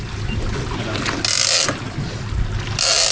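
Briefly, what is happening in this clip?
Steady wind noise on the microphone and a low boat rumble.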